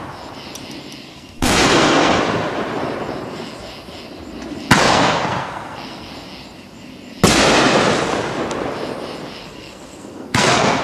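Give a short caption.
A 500-gram 'Rolling Thunder' fireworks cake firing its 3-inch aerial shells.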